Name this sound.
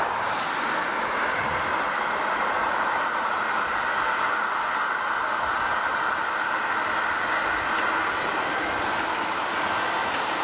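diesel locomotive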